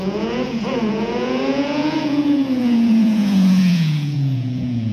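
A sport motorcycle accelerating past close by. Its engine note climbs, breaks briefly about a second in as it shifts up, then falls steadily in pitch as the bike goes by.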